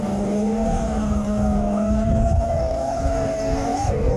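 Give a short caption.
FPV racing quadcopter's brushless motors whining in flight, several close tones whose pitch rises and falls with the throttle, with wind rumbling on the microphone underneath.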